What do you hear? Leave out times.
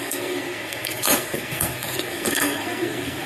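3D-printed plastic parts being handled and pressed together: scattered light clicks and taps of plastic on plastic and on the desk.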